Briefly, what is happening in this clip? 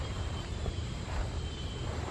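Outdoor ambience: a steady high insect drone with faint, repeated short chirps.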